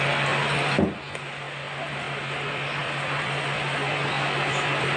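A single hard knock about a second in, over a steady low hum and hiss.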